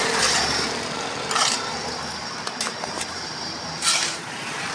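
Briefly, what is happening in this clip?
Street traffic: engines of motor vehicles such as auto-rickshaws and motorcycles running close by.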